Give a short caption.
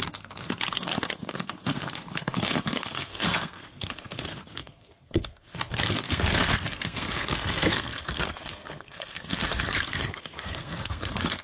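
Packaging of a mystery bag of sweets being handled and opened, crinkling and tearing in long stretches broken by a few short pauses.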